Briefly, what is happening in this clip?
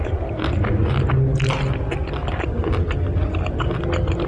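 Close-up chewing of crispy fried kimbap, with many sharp crunchy crackles as it is bitten and chewed.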